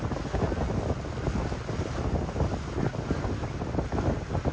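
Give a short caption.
Wind buffeting the microphone on a moving boat at sea, over a steady rush of water.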